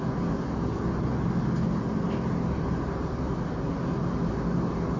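Steady low machine hum and rumble, with a couple of faint scratches of a marker drawing on a whiteboard.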